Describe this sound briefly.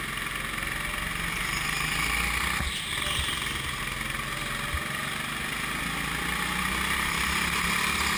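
Rental go-kart engine running hard through a lap, its pitch falling and rising again as the kart slows into corners and accelerates out.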